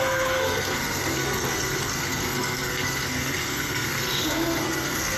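Omelette frying in a pan, a steady hiss.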